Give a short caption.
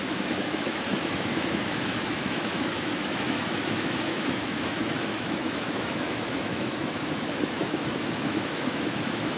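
Muddy floodwater rushing down a swollen arroyo after heavy rain: a steady, loud rush of water.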